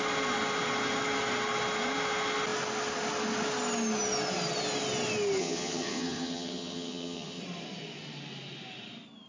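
Router motor on a DIY CNC machine running with a vacuum cleaner for dust extraction, a loud rushing noise with a high whine. About three and a half seconds in, a motor is switched off and winds down, its whine falling steadily in pitch. The rushing noise stops abruptly about eight and a half seconds in.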